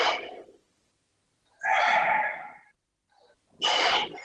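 A man breathing hard through a set of kettlebell pullovers: three forceful exhalations about two seconds apart, one with each lift of the weight.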